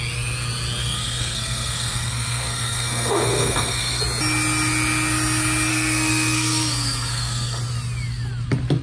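Small handheld rotary tool with a tiny cutoff wheel running at high speed with a steady whine. About seven seconds in it is switched off and spins down with a falling whine, followed by a couple of sharp clicks.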